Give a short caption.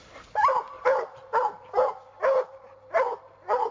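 Black and Tan coonhound barking at the tree.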